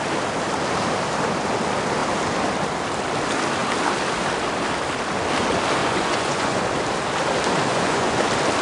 Soundscapes > Nature
Ocean waves on the beach. Recorded on the Isle of Man, Glen Maye Beach. Recorded with Rode NTG5, Tascam DR40.